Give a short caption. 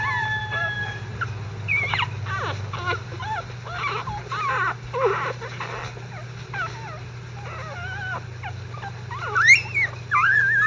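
Five-day-old Icelandic Sheepdog puppies whimpering and squeaking.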